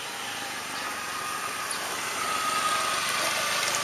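A motor vehicle's engine running as it passes, growing louder to about three seconds in and then easing off.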